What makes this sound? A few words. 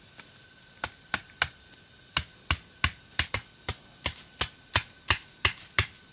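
hammering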